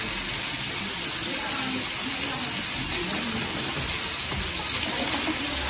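Prawns frying in hot oil in a pan: steady sizzling.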